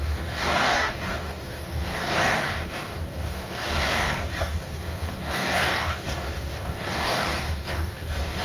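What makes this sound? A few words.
sponge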